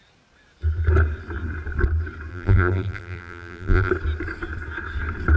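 Downhill mountain bike riding over a snowy, bumpy trail, heard muffled through a GoPro housing: a steady low rumble of tyre and frame with irregular sharp knocks from the bumps. It cuts in suddenly about half a second in.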